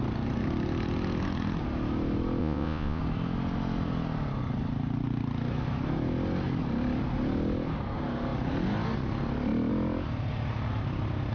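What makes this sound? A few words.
motorcycle engine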